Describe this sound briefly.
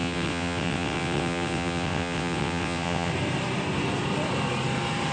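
A small engine running steadily under the murmur of a crowd.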